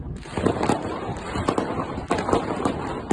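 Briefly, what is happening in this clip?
Many fireworks going off together: a dense, irregular run of bangs and crackles.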